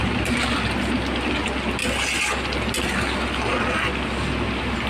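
Spatula scraping and clinking against a steel kadai a few times as fish pieces are turned in thick gravy, over a steady low hum.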